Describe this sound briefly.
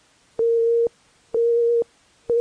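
Isochronic tone.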